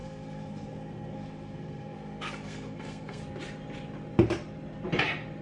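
A seasoning shaker shaken over a pot in a quick run of about half a dozen short rattling strokes. A sharp knock follows about four seconds in, then a clatter of kitchenware soon after. A steady low hum runs underneath.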